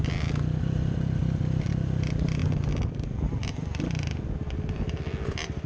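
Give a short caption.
Dirt bike engine running at slow trail pace, heard close up from on the bike, its pitch rising and falling as the throttle is opened and closed.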